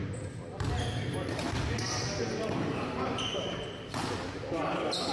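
A basketball bouncing several times on the sports-hall floor, with indistinct players' voices around it.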